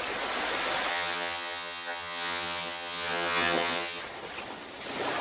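Small waves lapping and washing on a rocky shore, a steady hiss of water that swells and eases a few times.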